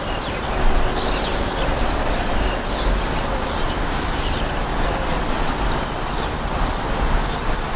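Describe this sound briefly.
Distant Class 66 diesel locomotive, with its two-stroke V12 engine, hauling a long train of hopper wagons.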